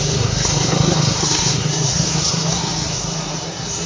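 A motor engine running close by, a low steady drone that is loudest in the first couple of seconds and then slowly fades.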